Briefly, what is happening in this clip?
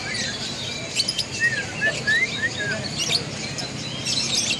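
Many caged songbirds chirping and whistling together: sharp calls and short whistled phrases that overlap throughout, over a steady murmur of crowd voices.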